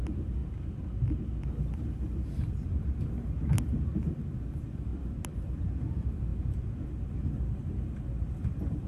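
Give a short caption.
Moving train heard from on board: a steady low rumble with scattered sharp clicks and knocks from the running gear.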